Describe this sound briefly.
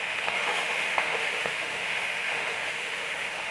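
Chunks of boiled, softened beef frying in hot oil in a karahi: a loud sizzle as they go in that slowly dies down, with an occasional sharp tick from the stirring spoon.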